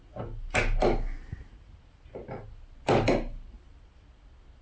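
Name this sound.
knock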